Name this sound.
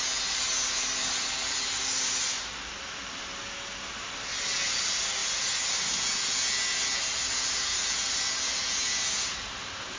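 hiss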